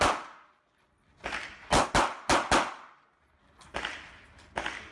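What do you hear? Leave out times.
Glock pistol fired in rapid strings of shots, several strings of three to six quick shots separated by short pauses as the shooter moves between shooting positions during an IPSC stage.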